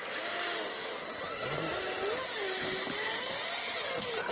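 Motor and drivetrain of a radio-controlled scale crawler truck whining as it climbs a sand slope, the pitch rising and falling with the throttle. A steady hiss runs behind it.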